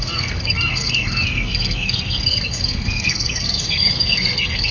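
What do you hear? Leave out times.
A steady high-pitched insect trill, with many short bird chirps scattered throughout, over a steady low background rumble.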